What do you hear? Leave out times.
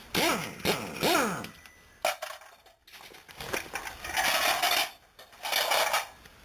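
Pneumatic impact wrench run in short bursts to spin the already-loosened lug nuts off a truck's front wheel, each burst winding down in pitch when the trigger is released. Metal clinks come between the bursts as the nuts and tool are handled.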